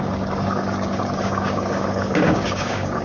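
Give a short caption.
Saltfish stew in coconut juice bubbling at a boil in a metal pot, a steady seething with many small pops over a low hum.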